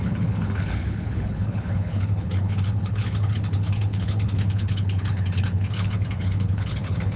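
Car engines running at low revs as a race-prepared second-generation Chevrolet Camaro and a lowered Chevrolet pickup roll slowly past: a steady, deep engine drone.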